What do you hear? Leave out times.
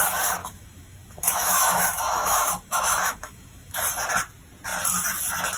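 Felt-tip markers scratching across sketchbook paper in an irregular run of short and longer strokes, faint.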